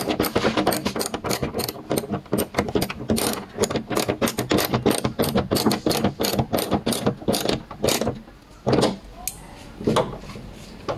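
Ratchet wrench clicking in a quick, even run as a bolt on the bonnet damper's bracket is tightened. The clicking stops about eight and a half seconds in, and a couple of separate knocks from the tool follow.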